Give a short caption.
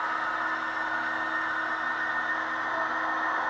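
Gauge 1 model of an SBB BDe 4/4 electric railcar with its coaches running past: a steady whir from its motor and gearing, with metal wheels rolling along the rails.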